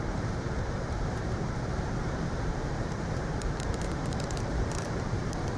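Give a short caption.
Steady in-cabin noise of a 2003 Lexus sedan at about 120 mph, near its governed top speed: engine, tyre and wind noise at around 5,000 rpm, slowly building.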